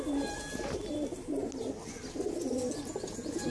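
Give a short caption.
A flock of domestic pigeons cooing, many overlapping low coos throughout.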